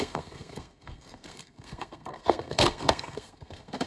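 A cardboard trading-card box being handled and opened, with irregular crinkling, rustling and scraping as its top flap is pulled up. The handling is loudest around the middle.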